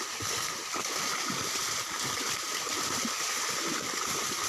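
Many fish thrashing in shallow water crowded inside a fishing net drawn in to the bank: a dense, irregular run of splashes and slaps.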